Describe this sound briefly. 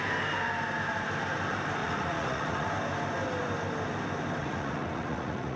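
Table saw blade coasting down after the power is switched off: its whine glides steadily lower in pitch while the overall sound slowly fades as the blade winds down.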